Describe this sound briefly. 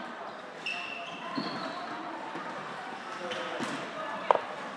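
Floorball being played in an echoing sports hall: sharp clacks of sticks striking the plastic ball.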